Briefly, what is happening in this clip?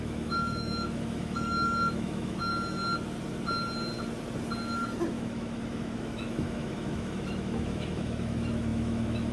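New Holland skid steer running.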